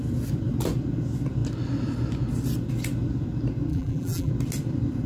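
Pokémon trading cards being flipped through by hand, card sliding over card, with a few short sharp snaps as cards are moved to the back of the stack: one about a second in, two more just after four seconds. A steady low hum runs underneath.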